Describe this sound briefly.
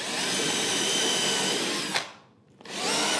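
A cordless drill running into the wooden leg of a workbench in several bursts: a short one early.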